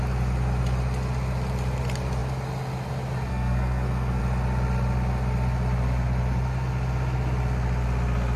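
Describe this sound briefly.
John Deere 450B crawler bulldozer running steadily under load while pushing over trees, with a few brief dips in the engine sound and scattered sharp cracks and clanks.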